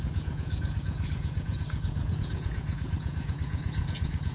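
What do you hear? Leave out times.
A small engine running steadily, a low, fast-pulsing hum.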